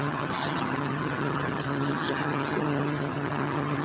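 Road traffic noise with a steady engine hum.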